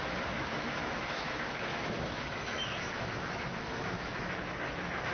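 Automatic bag palletizer and its factory line running: steady, dense mechanical noise, with a thin high whine that starts about halfway through.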